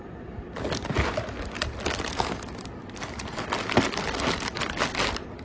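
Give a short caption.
Plastic pasta packet crinkling as it is handled and turned over, in two bouts of crackling.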